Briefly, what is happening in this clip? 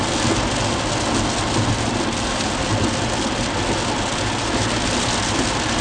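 Steady road noise heard from inside a moving car's cabin in rain: tyres on wet pavement, the engine's low hum and rain on the car, with no clear change throughout.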